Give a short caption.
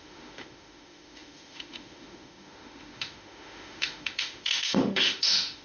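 Hard plastic clicks and clacks from a 3D-printed rubber-band disc shooter being handled and worked.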